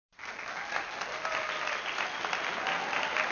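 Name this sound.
applause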